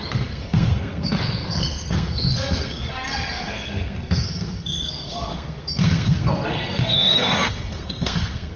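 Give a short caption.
A volleyball rally in a large gym: the ball served and struck in sharp knocks, sneakers squeaking briefly on the hardwood court, and players shouting calls.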